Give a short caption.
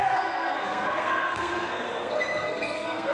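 Handball bouncing and smacking on the wooden court of an echoing sports hall, with voices talking and calling throughout.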